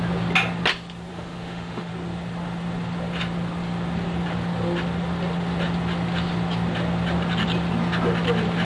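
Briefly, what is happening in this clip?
Steady low electrical hum over hiss, typical of an old analogue videotape recording, with scattered faint clicks and scratches.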